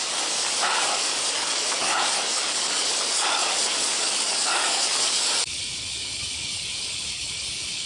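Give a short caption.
A chorus of cicadas singing in a dense, steady, high-pitched drone.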